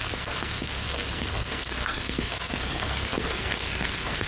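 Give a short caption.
Steady rain falling, with many separate drops heard as small clicks over an even hiss.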